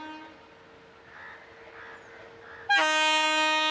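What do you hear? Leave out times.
An Indian Railways express train's locomotive horn sounds two long blasts on one steady note.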